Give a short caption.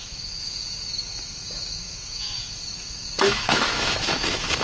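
Compound bow shot at a doe.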